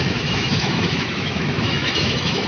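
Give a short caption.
A passenger train passing close.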